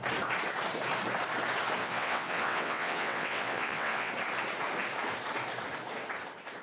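Audience applauding. The applause starts abruptly and holds steady, then tapers off near the end.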